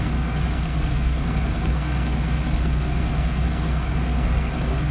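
Heavy vehicle engine idling steadily with a deep, low rumble.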